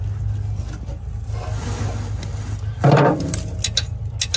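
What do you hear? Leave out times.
Starter solenoid on a Marmon cab-over semi clicking as it is energized.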